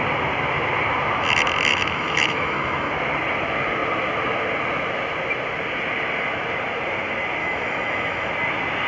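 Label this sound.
jet airliner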